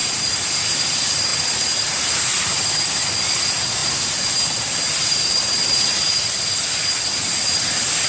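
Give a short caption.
Erickson S-64 Air-Crane helicopter's twin turboshaft engines running with a steady high-pitched whine over a dense, even rushing noise.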